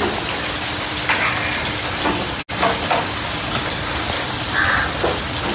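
Steady rain falling on wet paved ground and puddles, with scattered drop splashes. The sound cuts out for an instant about two seconds in.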